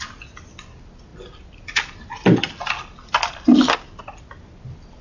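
Handling noise at a lectern microphone: a few knocks and rustles between about two and four seconds in, as papers are gathered up and the lectern is left.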